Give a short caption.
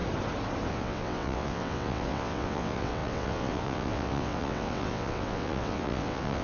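Wide waterfall pouring over a rock ledge: a steady, unbroken rush of falling water.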